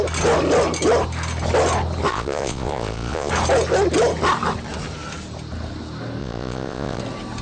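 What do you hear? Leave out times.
Dog barking fiercely, many barks in quick succession.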